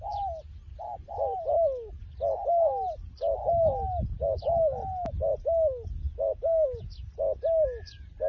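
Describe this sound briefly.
Spotted dove calling: a long series of short, downward-sliding coos, often in quick pairs.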